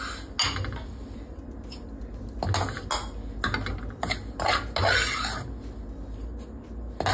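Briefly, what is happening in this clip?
Metal spatula scraping and stirring dry-roasting semolina (rava) in a metal pan, in bursts of quick scrapes and taps with short pauses between.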